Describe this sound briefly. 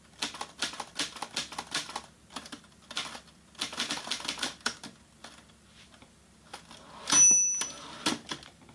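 Manual typewriter typing in bursts of rapid key strikes with short pauses between them.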